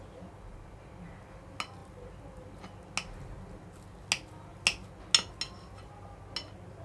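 Steel knife clicking against a ceramic plate while cutting through a block of fresh homemade paneer: about eight sharp clicks at irregular intervals, a few close together a little past the middle.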